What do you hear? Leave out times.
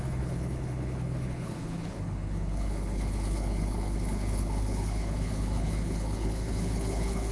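A 550 bhp Volvo lorry's diesel engine heard from inside the cab, running under way through a straight-through exhaust with a deep, steady drone.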